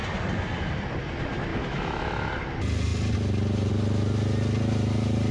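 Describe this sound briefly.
Mini bike engine being ridden hard on a dirt trail, its pitch rising and falling quickly as the throttle is worked.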